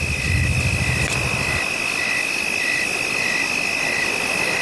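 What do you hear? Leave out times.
Knife blade tapping on a bamboo cutting board as vegetables are chopped, heard as scattered short sharp clicks. Behind them, insects keep up a steady high trill with a regular pulsing chirp.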